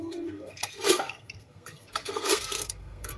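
Light clicks and rattles, with a louder cluster about two seconds in, like small things clattering or being handled; no meow is heard.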